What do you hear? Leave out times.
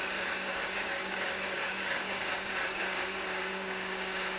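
Electric countertop blender running, puréeing spinach, avocado and water into a smooth green drink.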